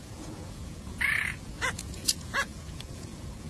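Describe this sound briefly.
Short animal calls, a dozen or more, scattered irregularly over a steady low rumble.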